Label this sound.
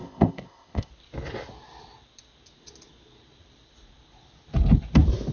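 screwdriver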